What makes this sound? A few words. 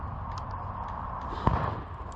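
thump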